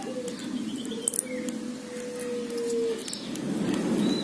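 Thin enamelled copper wire being hand-wound onto a small blender motor armature: soft rustling and scattered ticks, the rustling louder near the end. Birds chirp briefly in the background.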